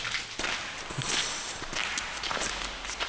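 Footsteps on a rubble-strewn floor, an irregular run of short, gritty steps several times a second.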